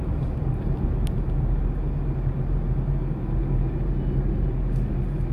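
Steady low rumble of road and engine noise inside a moving car's cabin, with a single click about a second in.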